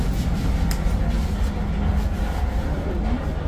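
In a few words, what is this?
ambient noise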